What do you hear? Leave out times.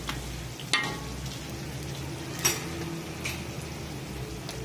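A spatula stirring thick sambal with fried potato cubes and petai in a wok, giving several uneven scrapes and taps against the pan over a faint sizzle of frying.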